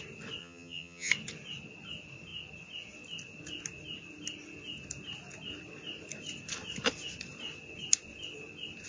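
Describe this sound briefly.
An insect chirping in a steady, even rhythm, with scattered sharp clicks and knocks from a mini grinder's keyless chuck being handled and twisted by hand.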